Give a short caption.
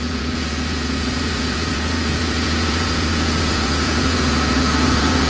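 Fortschritt ZT 303 tractor's four-cylinder diesel engine working under load while pulling a five-furrow plough, growing steadily louder as the tractor comes closer.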